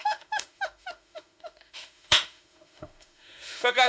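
Hearty high-pitched laughter: a rapid run of short 'ha' bursts that fades away over about two seconds. One sharp smack follows about halfway through.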